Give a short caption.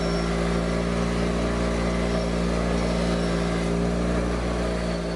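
Bench grinder motor running with a steady hum while steel arbor press parts are held against its wire wheel to clean them, giving a rasping hiss.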